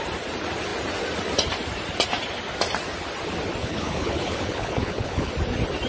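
Strong storm wind blowing steadily, with three short sharp clicks between about one and two and a half seconds in.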